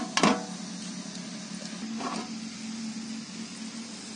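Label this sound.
pot lid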